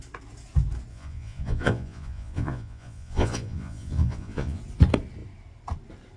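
Footsteps in stiletto-heeled pumps on carpeted stairs and landing: about eight muffled thuds with light clicks, roughly one a second, stopping about five and a half seconds in.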